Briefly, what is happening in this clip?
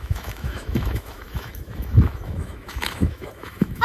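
Miniature schnauzers barking.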